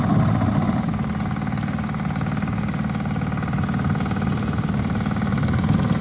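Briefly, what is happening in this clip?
BCS 853 walk-behind tractor's diesel engine running steadily at about a third throttle while driving a 71-inch dual-action sickle bar mower through hay.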